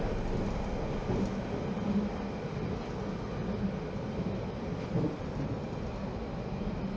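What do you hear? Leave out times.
Steady rumble of a subway car running on the rails, heard from inside the carriage. It cuts in suddenly.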